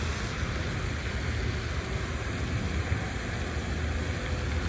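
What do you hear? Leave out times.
Steady wind rumble on the microphone over an even outdoor hiss.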